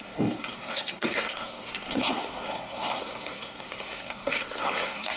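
Rice paddle stirring thick cooked rice mixed with Oreo cookies in a rice cooker's inner pot: faint, irregular soft scrapes and taps.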